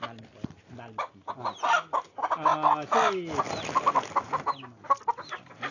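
A chicken held in a man's hands, clucking and squawking in a run of short calls, with one longer call that falls in pitch about halfway through.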